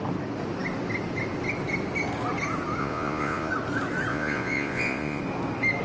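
Birds chirping over steady low outdoor background noise. One bird repeats short chirps a few times a second, and from about halfway a second run of chirps climbs gradually in pitch.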